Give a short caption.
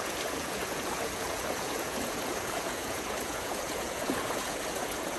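Spring-fed brook babbling steadily: an even, continuous rush and gurgle of running water, with a few brief sharper splashes.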